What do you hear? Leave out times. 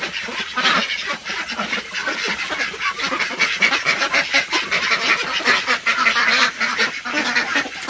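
A flock of domestic ducks quacking nonstop, many birds calling over one another in a dense chatter as they beg for food.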